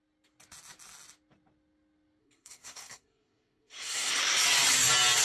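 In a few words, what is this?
welder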